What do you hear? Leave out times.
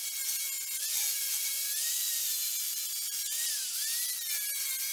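Angle grinder with a worn-out flap disc spinning up and grinding metal, its whine wavering and dipping under load.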